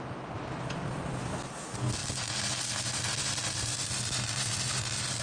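Stick welding arc on a steel pipe: a steady crackling sizzle that starts about one and a half seconds in, over a low hum.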